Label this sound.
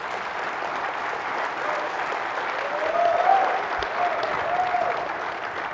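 applause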